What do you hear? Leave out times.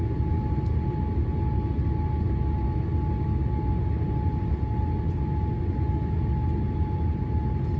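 Cabin noise at a window seat of a Boeing 787-8 Dreamliner on descent with flaps extended: a steady, loud, deep rumble of airflow and engines, with a steady high tone running through it.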